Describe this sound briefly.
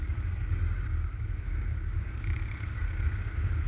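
Wind buffeting the microphone over the engine of a moving scooter, loud and steady.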